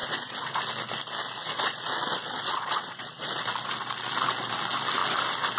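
A plastic packaging bag rustling as it is opened and handled, a dense run of small crackles.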